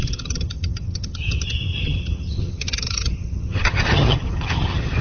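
A spinning fishing reel clicking rapidly in several short runs, with a brief high squeak in between, over a low steady rumble.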